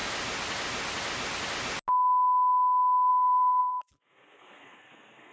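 Television static hiss for about two seconds, then a steady, loud test-pattern beep held on one pitch for two seconds, cut off with a click, as in a TV test signal. Faint street noise follows near the end.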